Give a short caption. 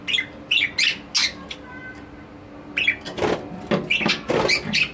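Budgerigars giving short, sharp chirps in two bouts.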